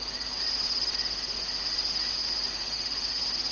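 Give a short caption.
Night chorus of crickets: a steady, high, slightly pulsing trill.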